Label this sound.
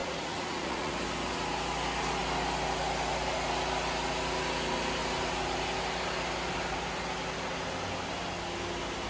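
mechanical hum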